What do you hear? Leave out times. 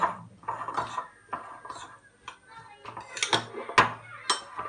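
Metal spoon scraping and clinking against a bowl while rice stuffing is mixed.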